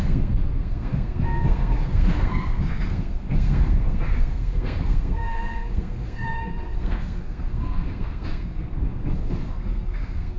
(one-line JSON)
{"title": "Su'ao Township, Yilan County - Local Train", "date": "2013-11-07 13:18:00", "description": "Yilan Line, Local Train, from Su'ao Station to Su'aoxin Station, Binaural recordings, Zoom H4n+ Soundman OKM II", "latitude": "24.60", "longitude": "121.84", "altitude": "26", "timezone": "Asia/Taipei"}